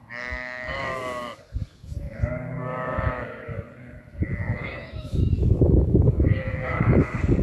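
Sheep in a flock bleating, about four long bleats one after another. From about halfway through, a loud low rumble on the microphone comes in under the later bleats.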